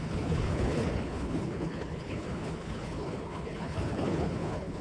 Soundscapes > Nature
Beach Sounds in Mondello, Palermo, Italy. September. Recorded with a phone.
beach, field-recording, italy, mondello, nature, palermo, sea, summer, voices, water, wind